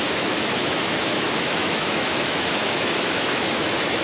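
Steady rush of fast-flowing river water, an even loud roar with no breaks.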